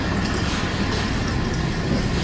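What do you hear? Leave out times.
Diesel railcar idling while standing at the platform, a steady low drone heard inside the carriage.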